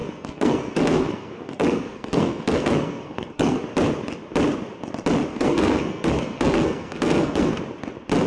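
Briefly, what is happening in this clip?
Multi-shot consumer fireworks cake (brocade crown with silver strobe) firing a rapid series of shots.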